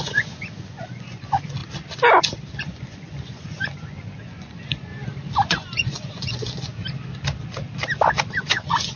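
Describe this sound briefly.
Grey francolin hen and chick dust-bathing in dry soil: rustling and fluttering in the dust, with several short, sharp calls that drop steeply in pitch.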